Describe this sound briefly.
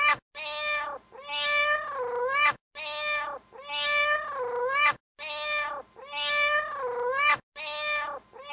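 A looped soundtrack of high, pitched animal-like cries.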